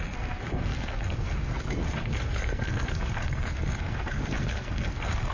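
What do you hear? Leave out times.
Wind buffeting the microphone of a mountain bike's helmet or handlebar camera on a fast descent, with the tyres and frame rattling and crunching over rough, dry dirt.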